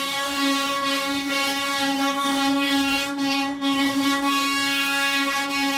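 Tractor-trailer air horn held in one long steady blast, then a different, higher-pitched horn sounds near the end.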